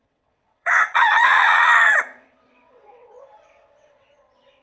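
Rooster crowing once, about a second in: a short opening note, then a long held, wavering note, about a second and a half in all.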